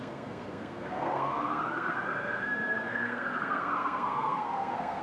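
Fire truck siren wailing: starting about a second in, it climbs in pitch, holds high, then slides slowly back down, over the low rumble of the truck moving off.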